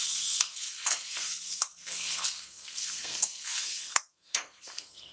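Metal spatula stirring and scraping amaranth leaves and spice masala around a metal kadai, about two strokes a second, over the hiss of the greens frying. A sharp click about four seconds in, after which the sound is quieter.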